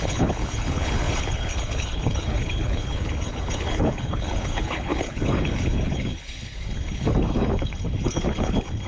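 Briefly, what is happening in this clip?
Gravel bike rattling and clattering over a bumpy, narrow grass-lined singletrack, with steady wind rush on the microphone.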